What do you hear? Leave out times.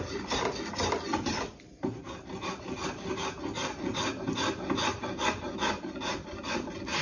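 Drawknife pulled in repeated strokes along a piece of hard hickory, shaving it; each stroke is a scraping cut.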